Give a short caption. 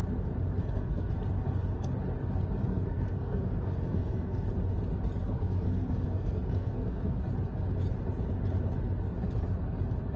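Steady low road and engine rumble of a car driving along a highway, heard from inside the cabin.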